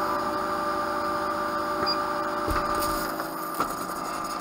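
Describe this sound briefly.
Steady electrical hum with several constant tones from the running CO2 laser cutter setup.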